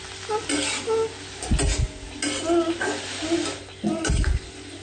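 Metal spatula stir-frying drona (Leucas aspera) leaves with dry fish in a metal kadai: several scrapes and knocks of the spatula against the pan, the loudest about four seconds in, over a light sizzle.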